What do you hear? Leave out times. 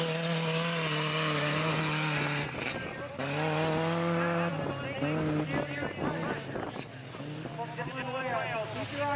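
Engines of several compact pickup race trucks revving on a dirt track, their pitch rising and falling with the throttle as they go around.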